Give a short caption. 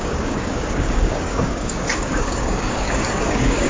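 Road traffic heard while riding a bicycle through city streets: a steady low rumble of passing cars.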